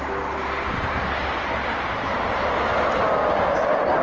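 RAAF F/A-18 Hornet fighter jet's twin turbofan engines, a dense jet rumble growing steadily louder as the jet closes in overhead.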